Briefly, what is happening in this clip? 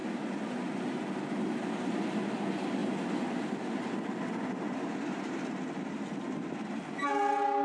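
A CC206-class diesel-electric locomotive (GE CM20EMP) runs on a shunting move with a steady rumble.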